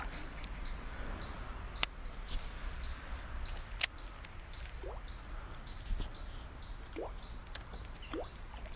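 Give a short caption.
Fishing reel being wound through a steady retrieve of a topwater lure.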